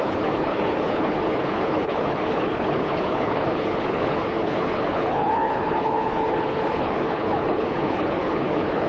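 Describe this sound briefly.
Steady rush of whitewater in tidal rapids.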